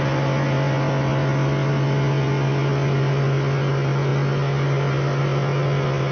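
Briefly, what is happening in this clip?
Two-spindle CNC wood-turning lathe running steadily: a low hum over a faint hiss.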